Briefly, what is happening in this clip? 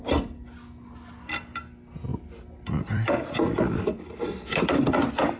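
Fluorescent tube being twisted out of its lamp holders and lifted out of the fixture.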